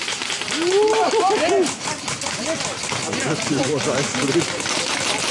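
Airsoft guns firing in rapid clicking runs while players shout to each other.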